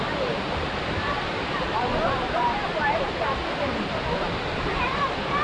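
Steady rush of a tiered limestone waterfall pouring into a pool, with faint chatter of people's voices mixed in.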